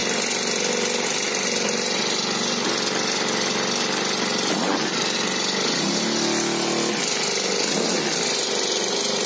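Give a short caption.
30cc four-stroke mini petrol engine running unloaded with its clutch removed, steadily, its pitch wavering slightly up and down. It is the first run after sitting unused for seven or eight months.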